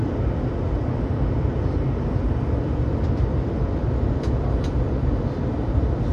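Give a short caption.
Airbus A321 cabin noise heard from a window seat on approach.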